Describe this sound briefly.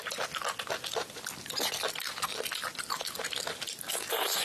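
Close-miked eating sounds: wet chewing, lip smacks and sucking on a braised chicken drumstick in thick sauce, with several louder wet slurps.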